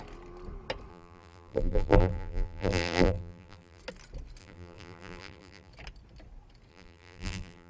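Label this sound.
clatter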